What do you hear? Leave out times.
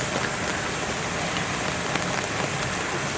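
Steady rain falling on hard surfaces, with scattered faint drop ticks.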